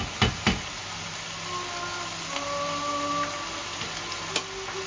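Food frying in oil in a pan, a steady sizzling hiss, with a couple of clicks in the first second and faint thin steady tones in the middle.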